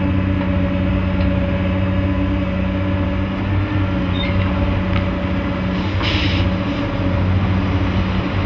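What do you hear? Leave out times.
Diesel engines of heavy construction machinery, an excavator and a Caterpillar crawler dozer, running steadily.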